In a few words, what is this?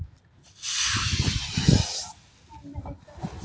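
floor squeegee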